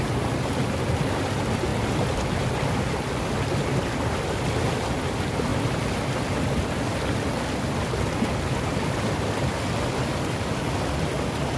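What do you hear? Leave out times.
Rushing water of a rocky river's rapids and falls, a loud, steady rush.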